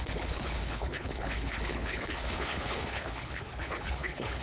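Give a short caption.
Mallard ducks quacking over splashing, churning river water.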